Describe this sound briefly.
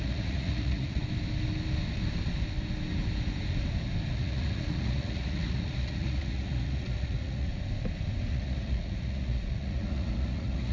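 A motor vehicle on the move: a loud, unbroken low rumble of engine, road and wind, with a faint engine note wavering slightly in pitch.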